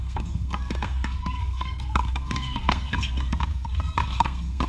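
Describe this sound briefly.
One-wall paddleball rally: repeated sharp knocks of the ball striking paddles and bouncing off the concrete wall, irregularly spaced, with players' footsteps on the court.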